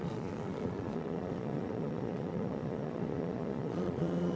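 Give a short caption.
Steady low hum of a car's engine and road noise heard inside the closed cabin.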